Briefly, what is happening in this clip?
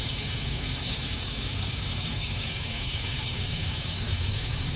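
Compressed air hissing steadily through an air chuck held on the valve stem of a truck's dual rear tire, inflating the tire.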